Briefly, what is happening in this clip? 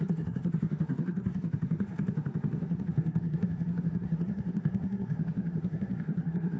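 2014 Honda Grom's 125 cc single-cylinder engine idling steadily through an aftermarket MNNTHBX exhaust.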